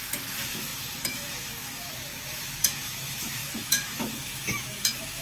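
Diced pumpkin sizzling in oil in a kadhai while a steel spatula stirs it, the spatula clicking and scraping against the pan about seven times over a steady sizzle.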